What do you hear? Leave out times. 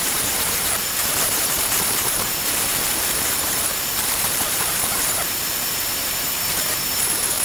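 Shapeoko XXL CNC router cutting Baltic birch plywood: the palm-router spindle runs at a steady high whine.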